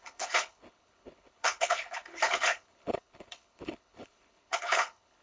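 Small screws being set by hand into the holes of an Xbox One's metal casing: a handful of short metallic clicks and rattles, about a second apart.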